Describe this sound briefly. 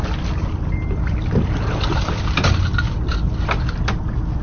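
Fishing boat on the water while a catfish is fought on a rod and netted: a steady low rumble and a constant hum, with scattered knocks and clatter from handling the rod and landing net.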